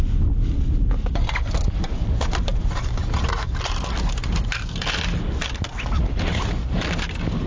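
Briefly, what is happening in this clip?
Irregular crunching and crackling handling noises over a constant low rumble of wind on the microphone.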